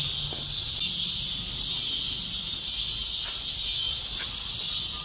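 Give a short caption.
Steady high-pitched chorus of crickets or cicadas (ঝিঝি পোকা) droning from the surrounding woods.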